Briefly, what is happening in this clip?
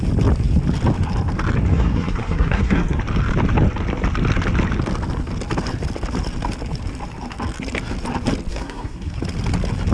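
Wind buffeting a camera microphone over tyres rolling on rough dirt singletrack, with the frequent rattles and knocks of a mountain bike on a fast downhill descent.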